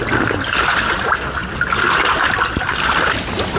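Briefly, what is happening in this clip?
Shallow water splashing and sloshing around people wading through a flooded pen, with many small splashes and drips coming irregularly.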